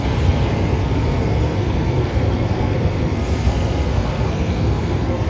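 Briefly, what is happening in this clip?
London Underground Bakerloo line 1972 Stock tube train running along the platform, a steady low rumble of wheels and motors.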